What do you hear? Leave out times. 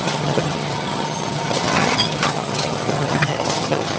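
Car assembly line noise: a steady mechanical rumble of plant machinery with scattered metallic clanks and knocks.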